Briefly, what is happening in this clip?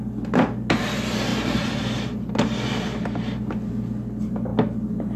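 Handling noise from hands working on an opened amplifier chassis.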